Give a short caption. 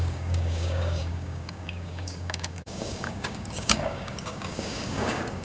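Scattered light clicks and clinks of small hard objects being handled.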